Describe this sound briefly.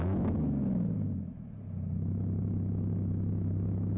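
Porsche 981 Boxster's 2.7-litre flat-six with a Fabspeed Maxflo aftermarket exhaust starting up.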